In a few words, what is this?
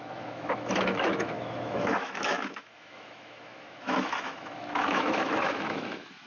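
excavator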